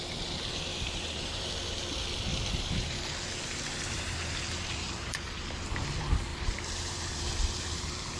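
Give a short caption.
Wind buffeting the microphone in uneven gusts over a steady background hiss.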